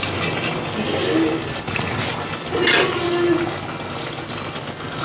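A steel ladle stirring and pouring curry gravy back into an aluminium pot, with a soft liquid sound. Metal clinks on metal once about three seconds in, with a short ring.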